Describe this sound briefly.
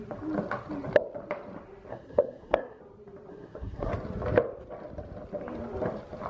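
A bulldog puppy pushing and chewing a plastic bottle on a tile floor: irregular sharp plastic crackles and clacks, with low grunts from the puppy underneath.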